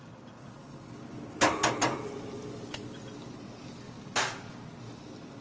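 Metal BBQ tongs striking the steel cooking grate of a pellet grill: three quick clanks about one and a half seconds in, each with a short metallic ring, then a single clank as the tongs are set down on the grate.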